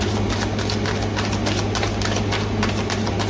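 Tarot cards being shuffled by hand: a quick, uneven run of card-edge clicks and slaps, several a second, over a steady low hum.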